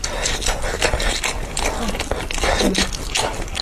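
Close-miked chewing of a mouthful of grilled sausage: wet mouth clicks and smacks at an uneven pace, with two faint short hums in the middle.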